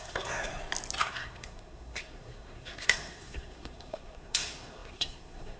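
Light, irregular clicks, scrapes and knocks of a metal spoon against tin cans as condensed cream of chicken soup is scooped out of the cans into a slow cooker, with one sharper knock about two and a half seconds in.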